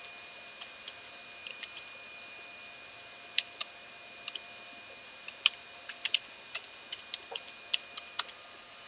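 Typing on a computer keyboard: a string of separate key clicks at an uneven pace, ending shortly before the end, over a faint steady high whine.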